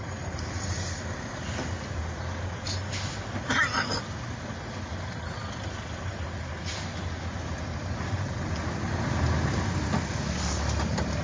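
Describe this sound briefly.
Low engine rumble and road noise heard from inside a truck cab moving slowly in traffic.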